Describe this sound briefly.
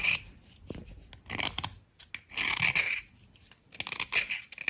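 A small metal knife blade scraping and shaving a dry white bar in short strokes.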